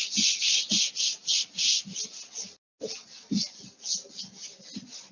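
Chalkboard eraser wiping chalk off a blackboard in rapid back-and-forth strokes, about three a second, pausing briefly about two and a half seconds in and then going on more lightly.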